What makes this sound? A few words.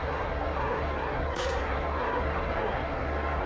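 shotgun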